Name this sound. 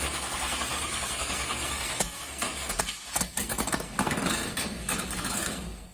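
car engine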